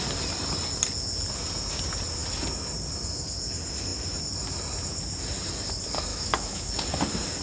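Night insect chorus: a steady, high-pitched trilling in two close pitches that never lets up. A few faint sharp clicks stand out over it, the clearest about one second and about six and a half seconds in.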